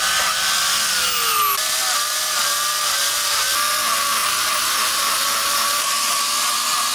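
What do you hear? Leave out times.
Carving chainsaw with a narrow carving bar cutting into black locust wood, its engine speed rising and falling as the chain bites.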